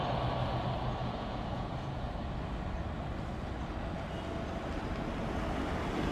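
Airbus A350 airliner's Rolls-Royce Trent XWB jet engines, a steady rushing roar as the aircraft rolls along the runway, easing a little in the middle and growing again near the end.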